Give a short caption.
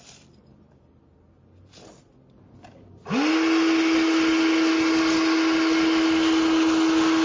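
A homemade PVC-pipe vacuum cleaner's 775 12-volt DC motor and fan are switched on and run with a steady high whine and rushing air.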